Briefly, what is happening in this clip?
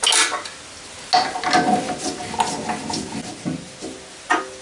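Clicks, knocks and rubbing as a wooden pen blank is fitted onto the metal mandrel and collet chuck of a small wood lathe.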